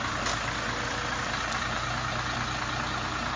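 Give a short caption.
Mercedes-Benz Actros 2541 truck's V6 diesel engine running steadily while it powers the hydraulics of the Terex 145.2 loader crane as the crane moves its grab.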